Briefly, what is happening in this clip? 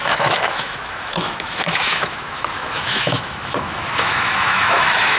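Plastic top cover of the cabin air filter housing being worked into place: scraping and rubbing against the weather stripping, with several sharp clicks as it snaps into its retaining clips.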